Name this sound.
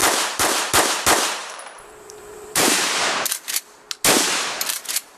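gunfire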